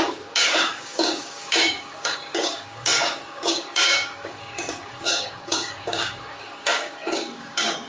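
A spoon stirring cubed potatoes in a nonstick pan, scraping and knocking against the pan in a steady series of strokes, about two a second.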